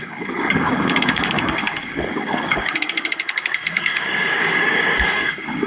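A scuba diver breathing through a regulator underwater. A bubbly, rapidly clicking exhale runs from about one to four seconds in, then a steady hiss of inhaled air follows until shortly before the end.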